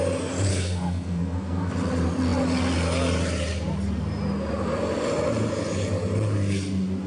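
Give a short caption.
Diesel engines of racing trucks running and driving past on the circuit. The sound swells several times as trucks go by.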